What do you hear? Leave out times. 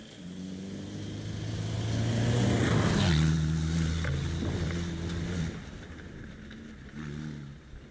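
Off-road rally car engine accelerating and revving, with pitch glides and steps.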